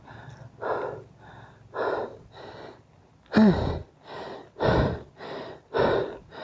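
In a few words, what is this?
breathing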